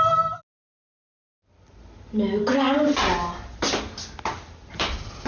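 A boy's voice holds a steady high 'ooh' note that cuts off abruptly just under half a second in, followed by dead silence. Then a wordless, whiny voice sounds, followed by several sharp taps and knocks in the lift car.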